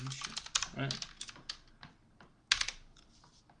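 Typing on a computer keyboard: a quick run of keystrokes through the first two seconds, then a short cluster of louder keystrokes just under three seconds in.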